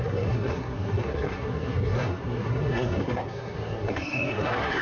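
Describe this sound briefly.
Railroad passenger coaches rolling past, their steel wheels clacking over rail joints and the grade crossing.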